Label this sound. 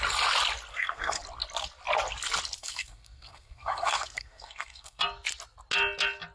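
water splashing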